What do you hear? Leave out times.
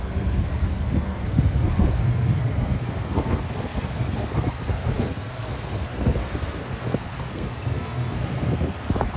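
Wind buffeting the microphone in irregular gusts on a moving boat, over the steady low hum of the boat's motor.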